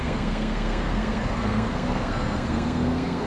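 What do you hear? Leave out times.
Diesel bus engines and road traffic: a large coach's engine climbs in pitch as it pulls away.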